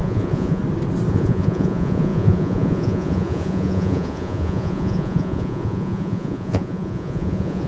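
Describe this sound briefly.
Nissan NV200 van driving, heard from inside the cabin: a steady engine hum with tyre and road noise, and a couple of light clicks.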